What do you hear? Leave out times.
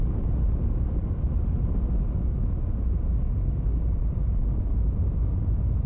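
Honda XL600R's 589cc single-cylinder engine ticking over quietly.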